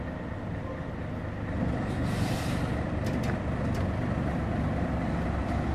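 Scania N113CRB bus's 11-litre six-cylinder diesel engine running at idle, getting louder about two seconds in. A short hiss of released air comes just after, followed by a few sharp clicks.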